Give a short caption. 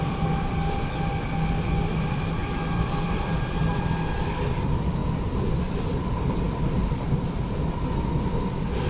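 Inside a Kawasaki–Nippon Sharyo C751B metro train running between stations: a steady rumble of wheels and running gear, with faint whining tones that slowly rise and fall in pitch.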